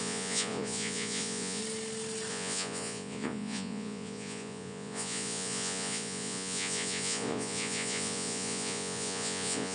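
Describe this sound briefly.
CNC laser cutting machine cutting steel sheet: a steady two-tone machine hum over a hiss, broken by short sharp crackles and clicks at irregular intervals.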